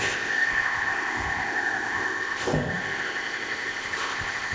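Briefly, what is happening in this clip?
Railway turntable turning a C56 steam locomotive.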